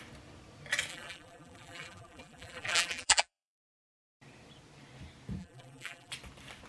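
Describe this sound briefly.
Rustling of a foil potato chip bag while chips are eaten, broken by short sharp crinkles.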